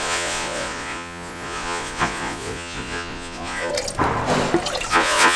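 Washed rice and water being tipped from a plastic colander into a rice cooker's metal inner pot, with dripping and splashing. The splashing thickens about four seconds in, and a few sharp knocks come near the end.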